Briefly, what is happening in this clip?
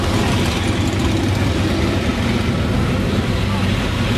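Engines of a large pack of motorcycles running at low speed and idling in slow, bunched-up traffic: a loud, steady low drone.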